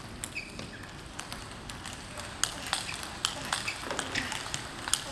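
Table tennis rally: a celluloid-type ball clicking sharply off the players' bats and the table, sparse at first and then about two hits a second from a little before halfway through.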